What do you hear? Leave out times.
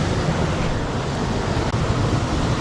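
Fast-flowing mountain stream water rushing over rocks close by, a steady loud rush.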